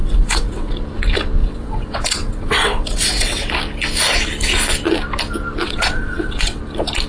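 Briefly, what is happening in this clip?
Close-miked chewing and biting of grilled sausages, with many quick, wet mouth clicks throughout.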